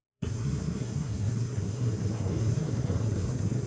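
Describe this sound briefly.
Steady outdoor background noise.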